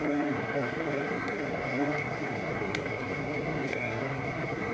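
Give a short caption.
HO scale coal hopper cars rolling past on model track: a steady whirring rumble of small wheels on rail, with a steady high-pitched whine over it.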